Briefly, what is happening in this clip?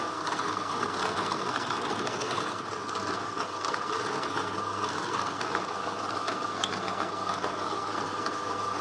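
Bench drill press running and drilling through a small metal plate, a steady motor hum with a constant high whine.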